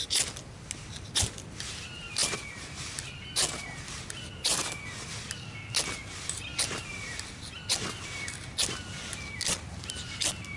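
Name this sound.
ferro rod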